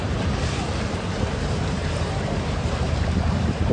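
Busy canal waterfront ambience: a steady low rumble of motorboat engines and wind buffeting the microphone, with choppy water lapping against the quay. One short knock near the end.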